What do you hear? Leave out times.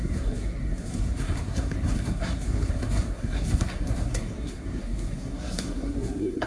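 Scattered light clicks and taps, irregularly spaced, over a steady low hum.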